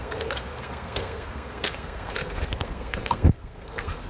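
Footsteps wading in shallow pond water over a sawdust bottom: scattered sharp clicks and knocks, and one heavier low thud near the end.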